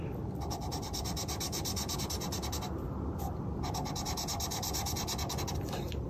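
Marker tip scribbling back and forth on paper, colouring in two small squares: a faint scratchy rubbing in two spells with a short pause about two and a half seconds in.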